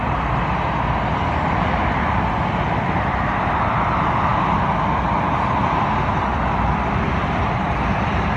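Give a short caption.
Steady road traffic noise, vehicles going by with a low rumble.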